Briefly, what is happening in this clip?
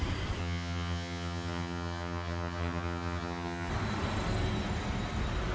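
City bus driving past on the street.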